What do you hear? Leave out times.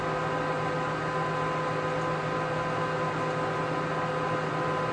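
Graphics card cooling fans, one of them a replacement MSI 87 mm ball-bearing fan, running with a steady whir and a whine of several tones.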